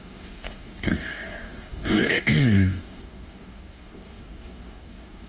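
A man clearing his throat once, about two seconds in, lasting under a second.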